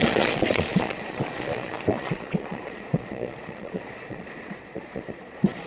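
Distant shotgun shots from hunters around the marsh, heard as many irregular dull thuds, the loudest near the end.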